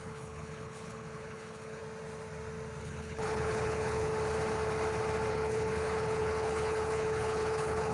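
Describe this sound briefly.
CH250S rice combine harvester running steadily while harvesting, its engine and threshing machinery carrying a steady whine.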